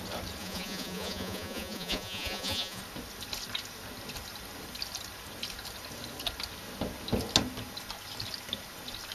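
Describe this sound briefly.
Tap water running and splashing irregularly in a kitchen sink as the gutted belly cavity of a tilefish (amadai) is rinsed out.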